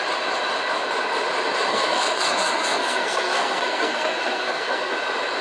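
Freight cars of a CSX manifest train rolling past: steady rumble and rail noise, with a run of quick clicks from the wheels over rail joints about one and a half to three and a half seconds in.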